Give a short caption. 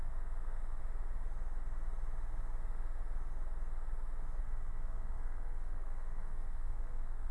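Cabin noise of an Airbus Helicopters EC130 in level flight: the Safran turboshaft engine, gearbox and rotors make a steady, loud drone with a constant whine running through it. The engine is held at maximum continuous power for a power check.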